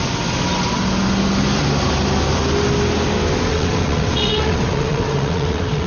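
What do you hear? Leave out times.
Road noise heard from a moving car on a flooded, wet street: a steady hum of engine and tyres with traffic around.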